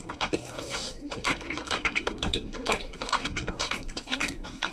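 Close-miked chewing of soft food: a steady run of quick, irregular wet mouth clicks and smacks.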